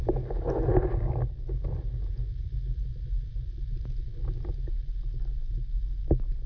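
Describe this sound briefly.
Muffled low underwater rumble of moving water, picked up by a camera in a waterproof housing, with scattered faint clicks and knocks.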